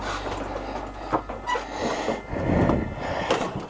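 Trekking poles and feet knocking and clattering on a wooden deck while a person settles into a chair, with a few sharp knocks and a stretch of rustling movement.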